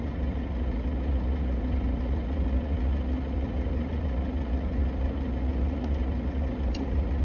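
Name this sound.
car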